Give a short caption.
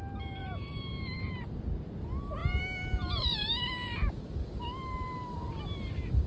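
Domestic cats meowing up at a person for food.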